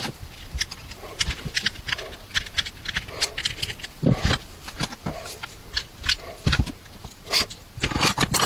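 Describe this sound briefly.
Quick clicks, taps and light scrapes of hands handling the metal gearbox and plastic housing parts of a Parkside jigsaw during reassembly.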